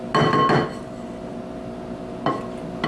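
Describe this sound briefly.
Wooden spoon stirring sticky melted marshmallow in a glass mixing bowl, knocking against the glass in irregular clinks that ring briefly.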